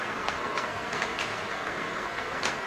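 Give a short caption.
Model train rolling past on its track: a steady whirring rumble from the locomotive's motor and the wheels, with frequent irregular clicks as the wheels run over the track.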